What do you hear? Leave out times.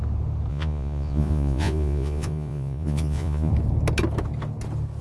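Peugeot car driving: a steady low rumble of engine and road noise.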